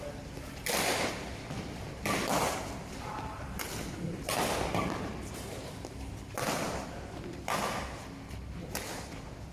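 Badminton rackets striking a shuttlecock back and forth in a rally: about seven sharp hits, roughly one every second or so, each ringing out in a long echo in a large sports hall.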